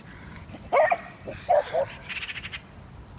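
Dog barking: one loud bark about half a second in, then two shorter barks close together just under a second later.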